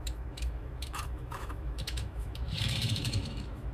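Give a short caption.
Handling noise from a small die-cast Tomica toy car: scattered sharp clicks and taps of the metal car and its plastic wheels against fingers and the wooden tabletop.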